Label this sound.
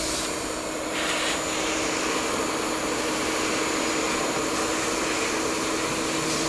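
insects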